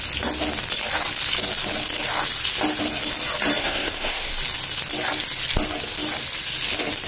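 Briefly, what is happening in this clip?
Food sizzling in hot oil in a kadai, first sliced onions and later yogurt-marinated chicken, stirred with a metal spatula that scrapes and clicks against the pan.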